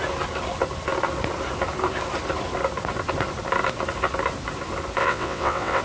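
SmartyKat Hot Pursuit cat toy running: its motorized wand sweeps around under the fabric cover, making faint scratchy rustling and light clicks.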